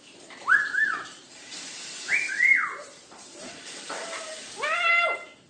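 Male eclectus parrot vocalising in a series of whistled calls that rise and fall in pitch: two quick pairs, a short lower note, then a fuller, louder call near the end.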